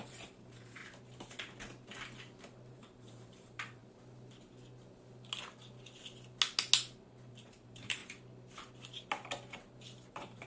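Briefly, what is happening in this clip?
Large plastic building blocks clicking and clacking as they are handled, pushed onto the studs and pressed down into the wall: irregular sharp clicks, some in quick runs of several. A steady low hum lies underneath.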